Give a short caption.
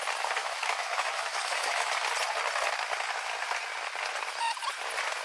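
Footsteps and a steady crackling rustle of clothing against a body-worn camera while walking along a paved street.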